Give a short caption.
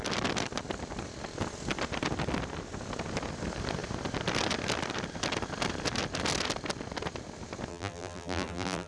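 Motorcycle engine running while riding.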